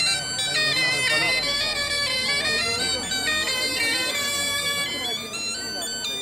Av. Capart, Jette, Belgique - Bagpipe in a flea market
Cornemuse dans une brocante.
Tech Note : SP-TFB-2 binaural microphones → Olympus LS5, listen with headphones.